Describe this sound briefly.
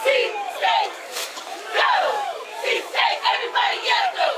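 A cheerleading squad shouting a cheer together: many voices calling out at once, with short sharp hits between the shouts.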